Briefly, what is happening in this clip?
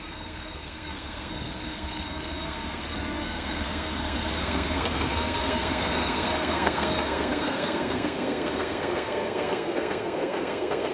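TEM2 diesel shunting locomotive running as it draws closer and passes.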